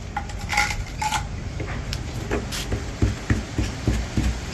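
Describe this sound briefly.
A few light metallic clinks and knocks of objects being handled.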